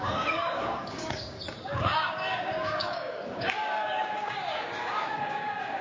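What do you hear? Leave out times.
Live high school basketball game in a large echoing gym: the ball bouncing on the hardwood, with players and spectators calling out throughout.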